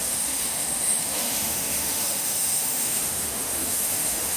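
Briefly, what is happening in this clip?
Freight train of enclosed autorack cars rolling past at close range: steady rumble of steel wheels on rail with clacking over the rail joints, and thin, high wheel squeal that comes and goes.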